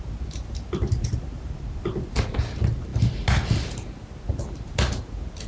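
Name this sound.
computer keyboard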